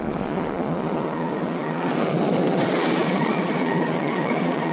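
Surf washing onto the beach, with wind on the microphone; a wave swells louder about two and a half seconds in.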